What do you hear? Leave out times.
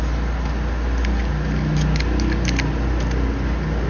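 Small freshwater crab shells clicking and cracking as they are pulled apart by hand.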